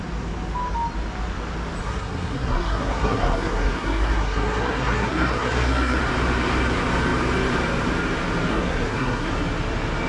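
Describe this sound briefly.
Road traffic passing close by: a steady rumble that swells as vehicles go past in several waves.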